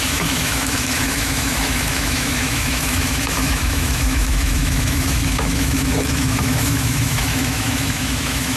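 Napa cabbage, chicken and potatoes sizzling in a nonstick frying pan while a wooden spatula stirs them. A few sharp clicks of the spatula against the pan come over a steady hiss and a low hum.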